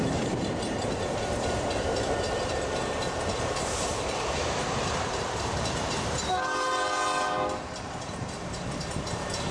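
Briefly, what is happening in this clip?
GP9 diesel locomotive's horn sounding four blasts as the train passes close by.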